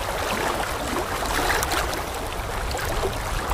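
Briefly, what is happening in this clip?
Water lapping, with wind.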